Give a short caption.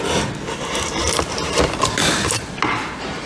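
Hand wood carving with a chisel cutting into a wooden relief panel: an irregular run of short scraping cuts and light knocks as chips are pared away.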